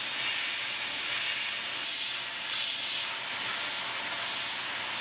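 Steady hiss of a mist-coolant spray nozzle while a Tormach 770 CNC mill peck-drills an aluminium part with a #36 drill. Four short high squeals come about a second apart as the drill pecks.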